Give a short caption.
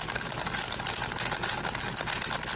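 MoYu WeiLong WRM V9 magnetic 3x3 speedcube being turned fast, a dense run of plastic clicks and clacks from its layers.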